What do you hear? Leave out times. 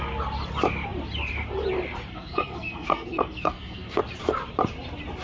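Cleaver slicing lemongrass stalks on a wooden chopping board.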